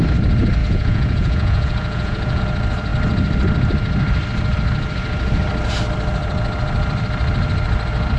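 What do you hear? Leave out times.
Tractor engine running steadily with a PTO-driven potato ridge former at work: a low rumble under a steady whine.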